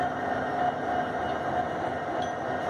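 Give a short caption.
Indian Railways diesel locomotive running close by, a loud steady engine drone with a sustained whine on top.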